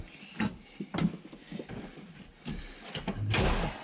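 Knocks and scrapes of a new all-aluminum radiator catching on the surrounding parts as it is worked down into the engine bay, ending in a louder clunk about three and a half seconds in as it drops into place.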